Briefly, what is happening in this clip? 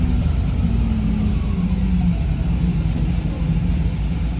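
Wright StreetLite bus's diesel engine and road rumble, with the engine note climbing and dropping several times as the bus accelerates and changes gear.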